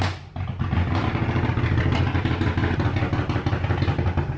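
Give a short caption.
Cadillac CTS-V's supercharged 6.2-litre V8 idling loudly and steadily, just after being started; the car had sat for months.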